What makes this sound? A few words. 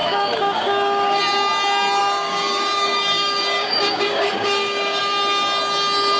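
vehicle horn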